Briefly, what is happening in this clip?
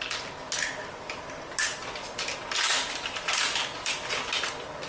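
Irregular rustling and clicking of objects being handled, like papers and small items shuffled at a podium, over a faint steady electrical hum.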